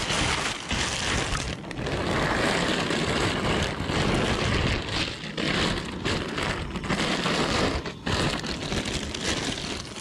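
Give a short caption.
Black plastic garbage bag crinkling and rustling as it is handled and stuffed, a dense, irregular crackle.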